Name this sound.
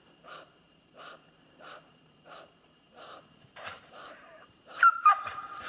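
dog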